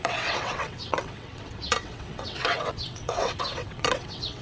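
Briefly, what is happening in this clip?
Metal tongs, and later a wire mesh skimmer, clinking and scraping against a frying pan while stirring shrimp in simmering water: irregular short clinks and scrapes.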